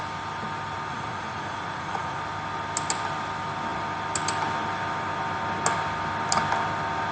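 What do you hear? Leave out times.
Computer mouse and keyboard clicks.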